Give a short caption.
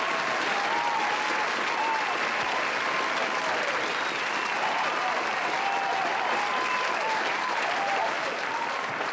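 Audience applauding.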